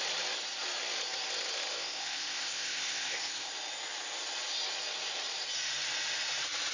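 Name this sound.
table saw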